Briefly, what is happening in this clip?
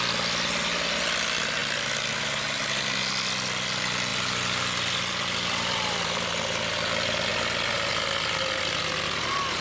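Diesel farm tractor engines working hard under load as they haul a heavily loaded log trolley.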